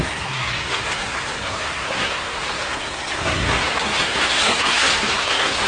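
Shallow river rushing steadily over a rocky bed, with a few short low rumbles now and then.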